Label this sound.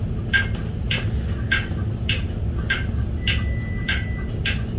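grandfather clock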